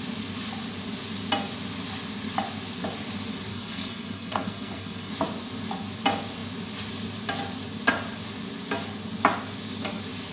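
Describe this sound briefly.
Ampalaya and egg frying in a stainless steel pan, sizzling steadily, while a spatula stirs and knocks against the pan.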